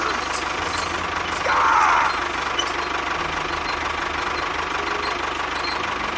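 Tractor engine running steadily with a low, knocking rumble, with a brief louder burst about one and a half seconds in.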